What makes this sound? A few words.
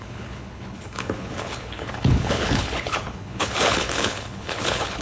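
tissue paper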